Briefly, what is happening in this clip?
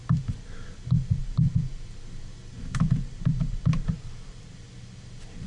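Keypad buttons of a Polycom SoundStation 2 conference phone pressed one by one as an international number is dialed: about ten short, dull clicks at an uneven pace.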